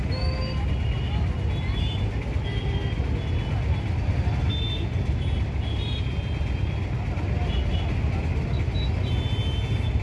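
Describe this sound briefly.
Road traffic stuck in a jam: a steady rumble of idling and creeping engines from buses, cars and motorbikes, with frequent short horn toots scattered throughout.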